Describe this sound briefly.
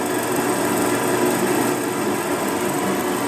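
Vintage film projector running.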